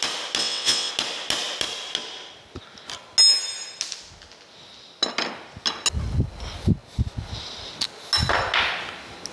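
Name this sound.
hammer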